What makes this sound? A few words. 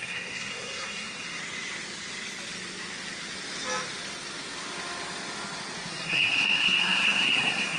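road traffic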